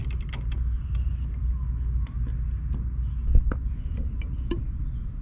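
Small metallic clicks and knocks of an adjustable wrench and an old frost-free sillcock being worked loose and slid out of its mounting, with a louder knock about three and a half seconds in, over a low steady background rumble.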